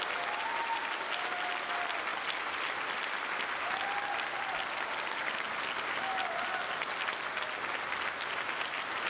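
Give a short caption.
Audience applauding, starting suddenly right as the choir's final chord stops and holding steady, with a few cheering whoops over the clapping.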